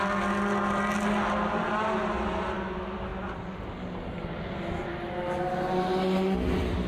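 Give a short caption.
WTCC touring cars' 1.6-litre turbocharged four-cylinder engines running through the S-curves.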